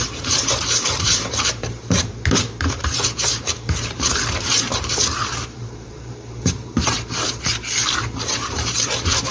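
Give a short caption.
Electric hand mixer's wire beaters scraping and knocking against the sides of a mixing bowl while flour is beaten into a thick butter cake batter, over the motor's steady low hum.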